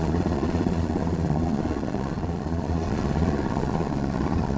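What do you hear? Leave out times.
UH-60 Black Hawk helicopter flying past at low altitude: steady, loud rotor and twin-turbine noise with a deep, even hum underneath.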